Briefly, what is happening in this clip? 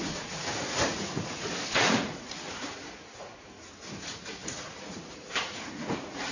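Packaging being handled and pulled off a bicycle frame: a run of short rustles and crinkles.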